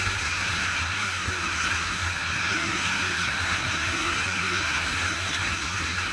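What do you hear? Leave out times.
Sport motorcycle riding at highway speed with heavy wind rush on the microphone.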